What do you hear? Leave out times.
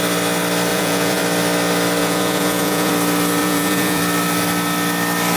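A motor running steadily: an even machine hum holding several fixed pitches, with a constant hiss over it.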